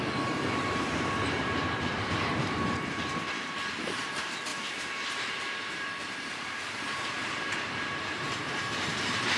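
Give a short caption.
Double-stack intermodal freight train's well cars rolling past at close range: a steady rumble with wheels clicking over the rails. The level dips and swells as the cars go by.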